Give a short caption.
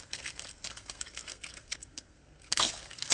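Leaves rustling and crinkling right against the microphone in quick crackly strokes.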